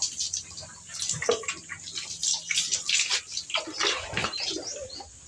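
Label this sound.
water splashing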